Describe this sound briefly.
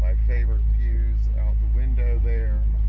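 Inside a 1960 Cadillac Eldorado Seville on the move: a steady low rumble of engine and road.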